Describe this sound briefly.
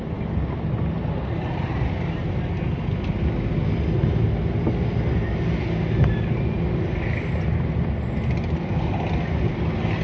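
Steady low rumble of a moving vehicle's engine and road noise, with some wind on the microphone.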